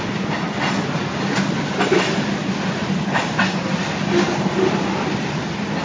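Freight train of covered cement hopper cars rolling past on a steel truss bridge: a steady low rumble with sharp irregular wheel clicks over the rail joints.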